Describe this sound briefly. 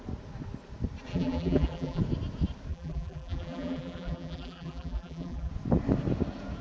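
Animal calls at irregular intervals, some with a quavering, bleat-like pitch.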